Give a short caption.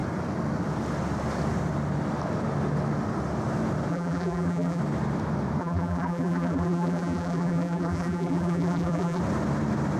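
Outdoor waterside ambience of wind on the microphone and water, under a steady low engine drone.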